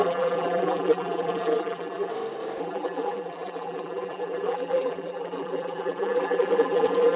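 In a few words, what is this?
electric toy car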